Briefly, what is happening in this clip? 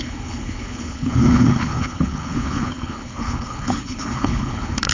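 Domestic mother cat purring steadily and close to the microphone while her kittens nurse.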